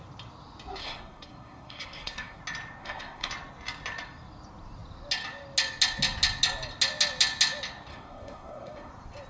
St Ovins Green, Ely - gate percussion
recorded from an upstairs window as neighbour scraped clean an iron gate for re-painting
Cambridgeshire, UK, 21 May 2007, ~15:00